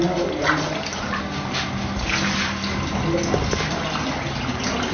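Water being poured by hand from a small container onto a concrete floor and into a rat burrow: irregular small splashes and drips.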